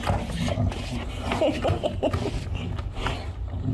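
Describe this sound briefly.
English bulldog chewing and mouthing a skateboard deck.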